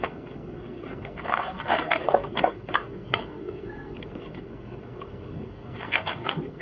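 Cat eating wet cat food: quick wet chewing and smacking clicks in two bouts, one about a second in and another near the end.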